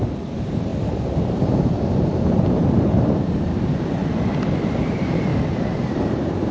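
Airflow from a paraglider in flight rushing and buffeting over the microphone in a steady, heavy wind noise. A faint whistle rises and falls about halfway through.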